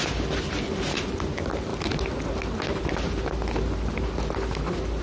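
Golden-yellow crayon tapping and scratching on drawing paper while colouring in small coat buttons: faint, irregular ticks.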